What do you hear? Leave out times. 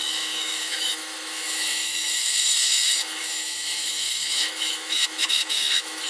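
Wood lathe spinning a snakewood bowl while a hand-held turning tool cuts and scrapes its base, a steady scraping noise over the lathe's hum.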